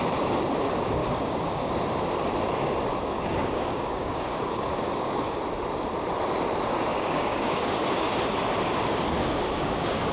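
Sea surf washing and breaking over rocks, a steady rushing noise that swells and eases slowly, with some wind buffeting the microphone.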